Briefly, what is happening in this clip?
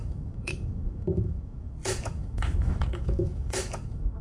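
Plastic chess pieces set down on a roll-up board and DGT chess clock buttons pressed during a fast blitz game: about ten sharp clicks and knocks at uneven intervals.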